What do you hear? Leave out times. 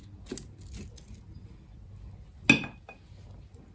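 Diced apple pieces tumbling into a dough-lined cake tin as a spatula scrapes them out of a glass bowl: scattered soft knocks and scrapes.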